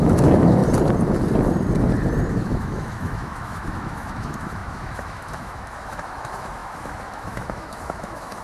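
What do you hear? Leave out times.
Horse cantering on a sand arena, hoofbeats thudding.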